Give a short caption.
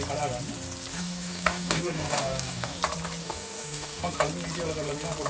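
Beaten eggs sizzling in hot oil in a nonstick wok while a wooden spatula stirs and breaks them into scrambled curds, with frequent scrapes and light taps against the pan.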